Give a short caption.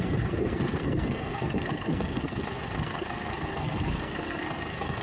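The 1988 Isuzu Bighorn's 2.8 L 4JB1-T turbo-diesel idling steadily, heard from outside the vehicle.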